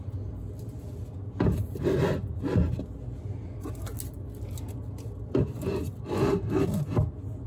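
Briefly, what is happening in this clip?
Canned and packaged food being handled and moved about on pantry shelves: scattered knocks and clatters as items are picked up and set down.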